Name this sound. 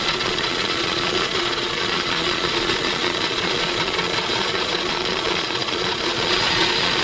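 lathe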